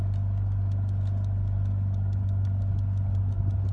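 Motorboat engine running at a steady speed, a loud, even low drone, with a quick, even ticking over it.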